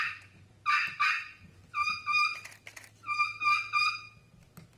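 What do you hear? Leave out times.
Friction turkey call, a striker worked on the call surface, imitating a young wild turkey's kee-kee run.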